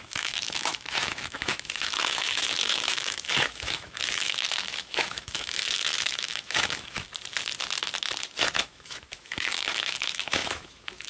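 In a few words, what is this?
clay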